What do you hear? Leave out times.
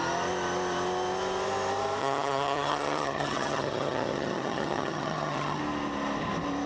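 Oval-track race car engine heard from inside the car.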